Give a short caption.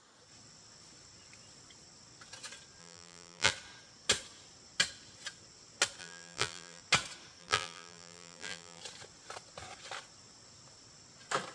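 Stones and masonry tools knocking against stone.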